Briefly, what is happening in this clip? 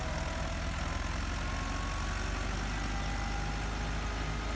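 Massey Ferguson 385's 85 hp four-cylinder diesel engine running steadily under load, powering a wheat thresher through its PTO shaft. A high whine over the engine hum dips and recovers in pitch several times.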